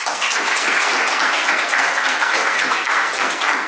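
Audience applauding steadily, dense clapping of many hands that starts suddenly at the close of a speech.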